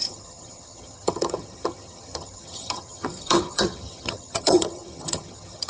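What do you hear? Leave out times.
Pliers clicking and clinking against a wire spring hose clip as it is squeezed open on a rubber sump hose. The sharp metallic clicks are scattered.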